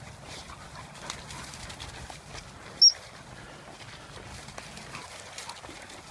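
A single short, high-pitched pip of a gundog whistle about two and a half seconds in, far louder than anything else, over soft rustling and footsteps through rough grass.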